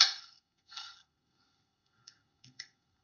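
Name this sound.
bowl handling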